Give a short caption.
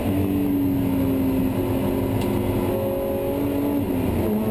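BMW E36 M3's 3.0-litre straight-six heard from inside the cabin at full track pace, revs climbing steadily through each gear and dropping back sharply at gear changes and braking, several times over.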